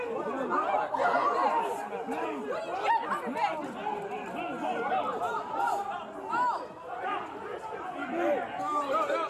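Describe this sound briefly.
Many voices talking over one another in a busy crowd, with no single clear speaker, picked up on a body-worn camera.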